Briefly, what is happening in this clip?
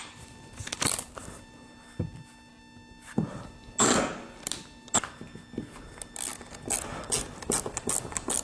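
A few scattered knocks and taps.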